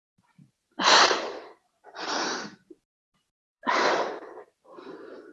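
A woman breathing hard from exertion: four forceful, noisy breaths in two pairs, the first the loudest.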